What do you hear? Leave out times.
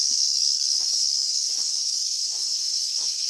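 Summer forest insects, most likely cicadas, keep up a steady high shrill drone.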